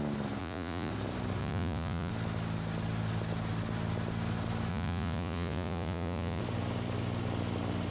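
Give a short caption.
Light aircraft's engine and propeller droning, heard from inside the cockpit.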